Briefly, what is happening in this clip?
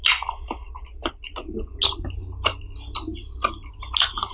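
Close-miked eating of a frozen ice pop: sharp bites and crunches into the ice, chewing, and wet mouth smacks and slurps, scattered irregularly.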